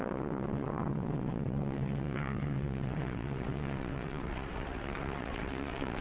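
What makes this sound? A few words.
rain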